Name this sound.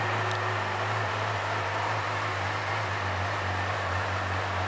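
motorcycle engine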